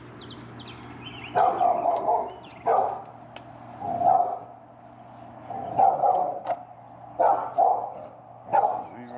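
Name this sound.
dog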